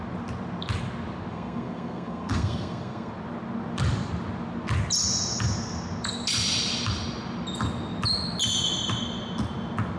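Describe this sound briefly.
A basketball being dribbled on a hardwood gym floor, irregular bounces echoing in the hall.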